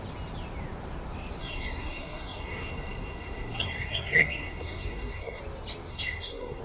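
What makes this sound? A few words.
songbird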